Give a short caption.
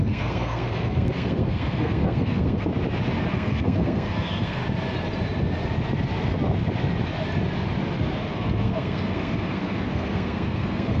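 Steady running noise of an open-top double-decker tour bus on the move, heard from its upper deck: engine and tyre rumble mixed with the surrounding street traffic.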